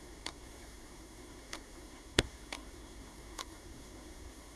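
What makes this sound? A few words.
computer mouse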